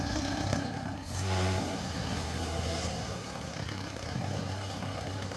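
Vehicle engine running steadily, swelling louder for a moment just after a second in.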